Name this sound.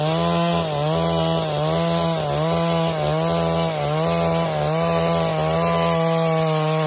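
chainsaw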